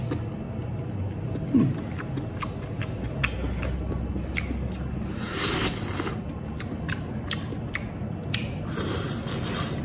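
Close-up eating sounds: chewing and biting a piece of chicken from noodle broth, with many small scattered clicks of mouth and chopsticks, and two short slurps about five and a half and eight and a half seconds in.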